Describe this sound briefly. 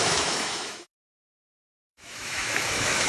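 Waterfall: a steady rushing hiss of water falling over rock.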